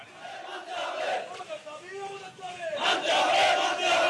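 A crowd of protesters chanting slogans together, swelling louder about three seconds in.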